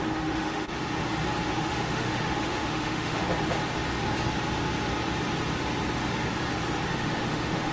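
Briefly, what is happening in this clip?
Steady room hiss with a faint, even hum of several steady tones, as from ventilation running.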